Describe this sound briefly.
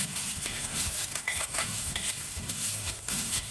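Chopped onion and green chillies sizzling in hot oil in a non-stick frying pan as they start to sauté, a steady hiss full of small crackles and pops.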